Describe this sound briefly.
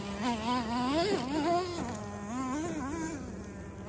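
Traxxas T-Maxx 2.5 RC truck's small nitro engine revving up and down as the truck is driven over rough gravel, its pitch rising and falling repeatedly.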